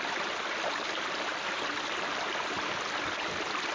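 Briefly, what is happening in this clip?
Small, shallow forest stream running over stones: a steady rush and trickle of water.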